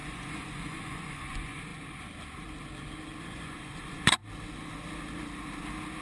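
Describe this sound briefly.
Off-road motorcycle engine running steadily at low speed on a dirt track.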